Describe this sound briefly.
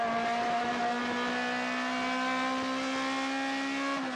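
Acura RSX Type S 2.0-litre four-cylinder engine running hard under race load, heard from inside the stripped, roll-caged cabin.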